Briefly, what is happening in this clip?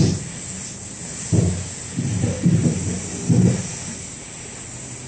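Steady hiss under a man's breathing: several short, heavy breaths, with soft low sounds from the throat, as the session closes.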